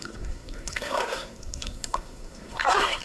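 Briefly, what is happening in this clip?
Kayak paddle strokes.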